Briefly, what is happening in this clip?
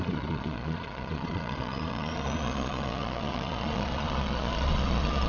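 John Deere 310J backhoe's four-cylinder diesel running.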